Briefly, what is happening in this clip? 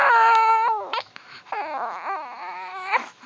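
Baby crying out.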